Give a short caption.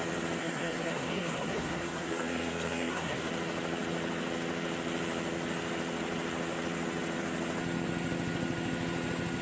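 Steady drone of an aircraft's engine and rotor heard from on board, with several steady held tones over a rushing hiss.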